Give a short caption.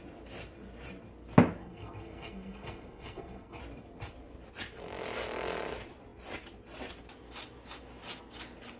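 Kitchen knife shredding a cabbage on a wooden cutting board.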